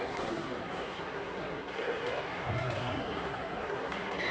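Table tennis balls clicking off bats and tables, irregular sharp ticks from this and neighbouring tables, with background hall chatter. A brief high squeak near the end.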